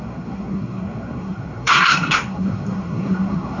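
Hands handling fabric and bias tape, with a short cluster of clicks and rustles about two seconds in, over a steady low hum.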